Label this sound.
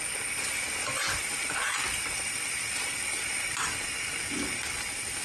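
spoon in pan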